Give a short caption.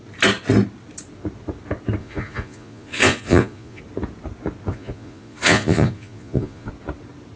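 A nearly empty mayonnaise bottle being squeezed and smacked over a bowl of pasta to get the last of it out.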